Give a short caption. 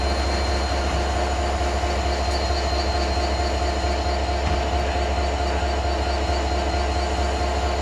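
Diesel locomotive idling.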